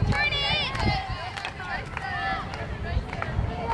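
Indistinct high-pitched shouting and chatter of girls' voices, several overlapping, with no words made out.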